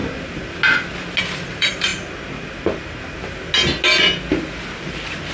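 Metal tubes of a baby bassinet frame clinking and knocking together as they are handled: about ten sharp clanks, some ringing briefly, the loudest a little over half a second in and a quick run of them after four seconds.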